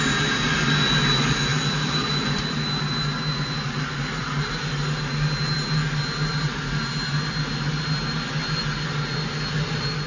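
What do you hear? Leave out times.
Helicopter turbine engine and rotor running steadily, heard from inside the cabin, with a deep hum and a high turbine whine.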